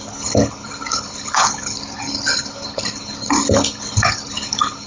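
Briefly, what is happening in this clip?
Spoon stirring a watery spinach and potato curry in a metal pot.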